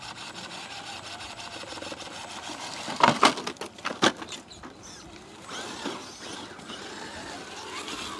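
Radio-controlled rock crawler grinding and scraping against rock, a faint electric-motor whir at first, then two sharp knocks about three and four seconds in.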